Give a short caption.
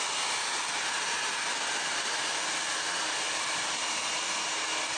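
Hand-held hair dryer blowing steadily while hair set with sea salt spray is blow-dried for volume and texture.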